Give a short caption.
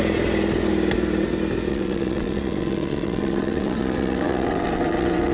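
Honda RC213V-S V4 engine running on its first start after assembly. The engine speed rises and falls slowly several times as the throttle is worked.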